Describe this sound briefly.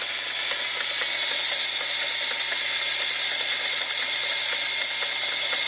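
Electric rotary tool (die grinder) running with a steady high whine as its bit bores into a rubber stopper spinning in a lathe, the lathe running underneath.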